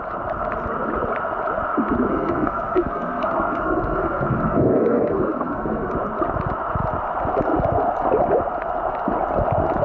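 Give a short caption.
Water heard underwater through a waterproof compact camera's built-in microphone: a continuous muffled rushing and gurgling that swells unevenly, with faint scattered ticks throughout.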